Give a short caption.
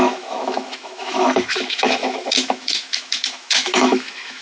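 Handling of a Nitecore NSC10 plastic shoulder clip and its small clip-on light in gloved hands: clusters of small plastic clicks and snaps mixed with rubbing and rustling.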